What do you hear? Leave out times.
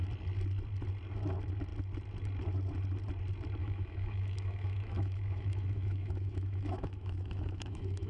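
Mountain bike rolling down a gravel and dirt trail: knobby tyre noise with frequent rattles and knocks from the bike over the rough surface, under a steady low rumble of wind on the bike-mounted camera's microphone.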